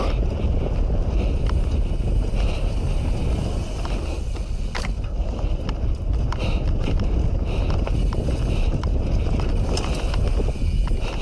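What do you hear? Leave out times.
Downhill mountain bike running fast over a dirt forest trail: a continuous rumble of wind on the microphone and tyres on dirt, with scattered clicks and knocks from the bike rattling over bumps.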